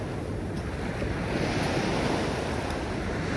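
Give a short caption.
Small waves breaking and washing up a pebbly coral-sand shore.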